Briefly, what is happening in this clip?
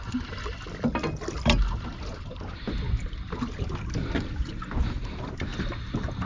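Water lapping against the hull of a small drifting boat, with wind rumbling on the microphone. A few sharp knocks sound on board.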